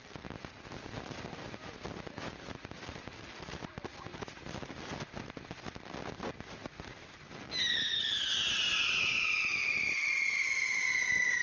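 Fireworks: a ground fountain crackles densely for about eight seconds. Then a loud, shrill whistle from a whistling firework climbing into the sky starts suddenly and slowly falls in pitch.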